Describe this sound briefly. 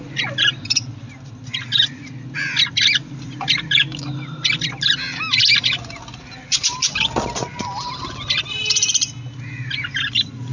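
A flock of budgerigars chattering: fast, overlapping chirps and warbles, with a steady low hum underneath.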